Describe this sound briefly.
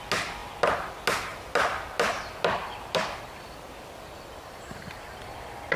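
Hammer driving nails into the timber of a wooden gate frame.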